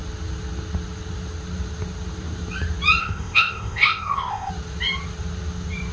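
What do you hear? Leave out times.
Teacup Yorkie puppy crying in her crate with faint, high, falling whines and yelps.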